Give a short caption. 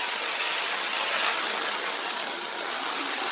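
Lionel model trains and layout accessories running: a steady mechanical whir and rumble of toy train motors and wheels on the track.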